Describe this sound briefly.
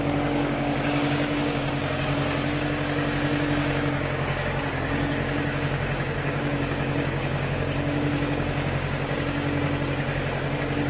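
Diesel engine of a track-converted Bad Boy zero-turn mower running steadily at idle while the machine drives and turns at idle speed.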